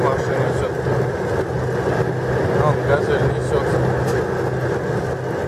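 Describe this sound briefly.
A car running at highway cruising speed, heard from inside the cabin: a steady engine drone with road noise under it.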